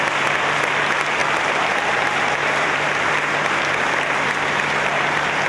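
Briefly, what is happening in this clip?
Audience applauding steadily in a hall, with a steady low hum underneath.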